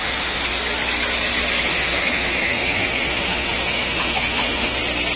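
Steady stream of water pouring from a PVC return pipe into a fish tank, splashing and churning the surface. The flow is strong, with the pumps and settling tank freshly cleaned.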